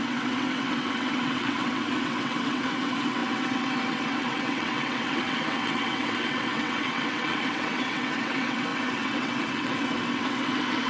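Frigidaire stand mixer running at a steady speed, its motor giving a steady humming whine as the beater mixes cream cheese and vanilla extract in the stainless steel bowl.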